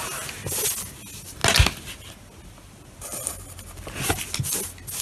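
Pencil drawing lines along a plastic ruler on paper: several short scratchy strokes, with one sharp knock about one and a half seconds in.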